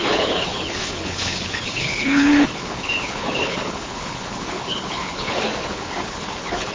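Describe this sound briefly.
Light clicks and taps of copper tubing and a soldering iron being handled on a workbench, with a few short bird chirps and coo-like calls behind them.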